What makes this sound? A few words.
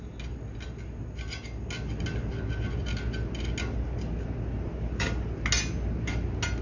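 welding rod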